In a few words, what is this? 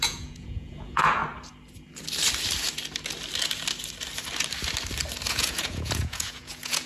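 paper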